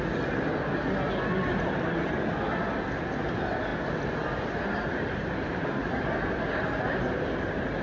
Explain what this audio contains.
Soundscapes > Indoors
Walla people Dutch intern shopping mall Hoog Catharijne 2 2026-01 HZA
iPhone 6 stereo recording of walla of Dutch crowd in a large shopping mall (Hoog Catharijne) in Utrecht, the Netherlands.